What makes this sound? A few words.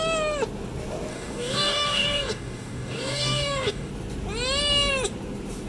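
cat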